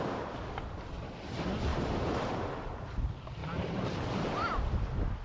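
Small waves breaking and washing up over a pebble beach, surging in one after another, with wind rumbling on the microphone.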